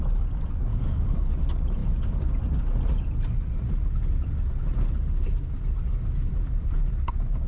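Car driving on a loose dirt and gravel road: a steady low rumble of tyres and engine, with a few sharp clicks, the loudest near the end.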